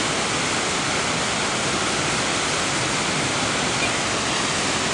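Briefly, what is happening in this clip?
Steady rushing of white water pouring over a wide, low rock ledge of a river waterfall.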